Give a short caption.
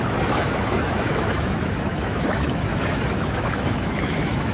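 Steady rush of a fast river current, an even wash of running water with no breaks.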